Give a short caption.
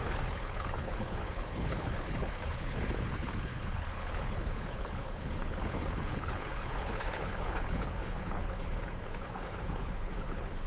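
Jeep Wrangler driving up a gravel mountain track: a steady engine note under crackly tyre-on-gravel and wind noise.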